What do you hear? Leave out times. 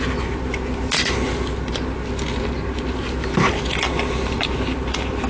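Small clicks and knocks from a bug zapper racquet's plastic handle and circuit board being turned over in the hands.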